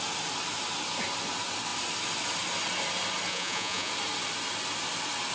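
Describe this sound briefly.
Large vertical band resaw running steadily, its blade cutting lengthwise through a thick trembesi (rain tree) slab. A continuous, even whir and hiss with no breaks.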